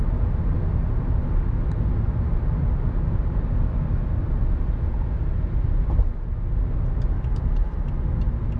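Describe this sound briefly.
Steady cabin drone of a 2012 BMW 535i (F10) cruising at motorway speed: tyre and wind noise with its engine running under it, holding an even level throughout.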